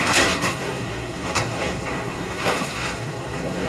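A plastic bucket knocking lightly against a top-loading washing machine a few times as it is tipped into the drum, over a faint steady trickle of water.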